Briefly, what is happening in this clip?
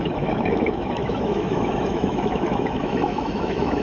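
Scuba regulator breathing heard underwater.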